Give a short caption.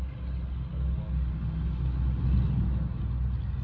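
A car driving past on the street.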